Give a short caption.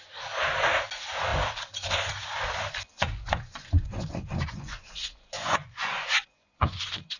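A spatula scraping and folding milk powder into a sticky, creamy mixture in a glass bowl, in quick rough strokes.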